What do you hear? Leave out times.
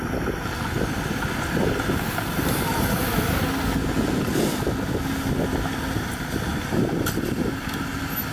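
Small Mitsubishi crawler bulldozer's diesel engine running steadily as it works the dirt.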